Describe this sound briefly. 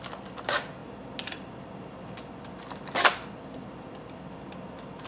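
Cordless drill with a screwdriver bit driving screws into a plastic mount in short bursts.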